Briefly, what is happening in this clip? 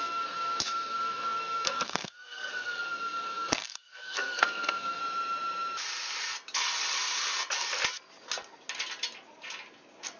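A run of workshop tool sounds in quick succession.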